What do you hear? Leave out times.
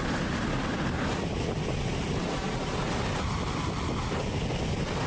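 Twin jet engines of a Sukhoi Su-34 running on the ground.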